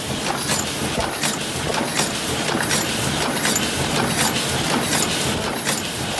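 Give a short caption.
Paper cup forming machine running at about 80 cups a minute: a steady, dense mechanical clatter of rapid, rhythmic clicks and clacks over a continuous running noise.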